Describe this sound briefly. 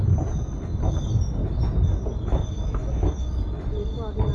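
Passenger train coaches rolling slowly alongside a platform as the train pulls into a station: a steady high-pitched squeal from the wheels over a deep rumble, with repeated clacks of wheels over rail joints.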